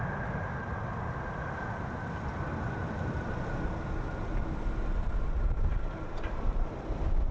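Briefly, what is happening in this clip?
Boeing 767-300ER's turbofan engines whining over a low rumble as the jet lands and rolls out.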